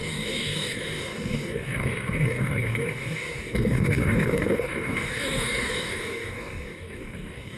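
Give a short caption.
Scuba diver breathing through a regulator underwater.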